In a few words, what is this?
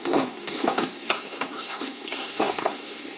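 stirring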